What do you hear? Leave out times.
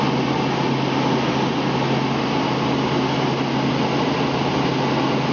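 Steady drone of a light helicopter's engine and rotors heard from inside the cabin, with a strong low hum.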